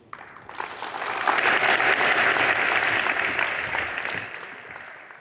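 Audience applauding, swelling over about a second, then slowly dying away.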